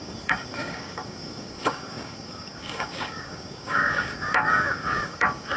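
Chef's knife cutting ripe red chillies on a wooden cutting board: about five sharp taps of the blade hitting the board, irregularly spaced, over the steady chirping of crickets.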